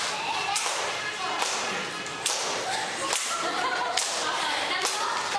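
A long stick swung and struck in sharp, whip-like cracks, roughly one a second, over the voices of a room full of people.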